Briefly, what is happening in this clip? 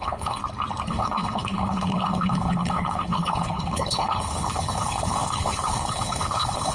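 A countertop hot water dispenser pours a thin, continuous stream of water into a glass mug, splashing steadily as the mug fills.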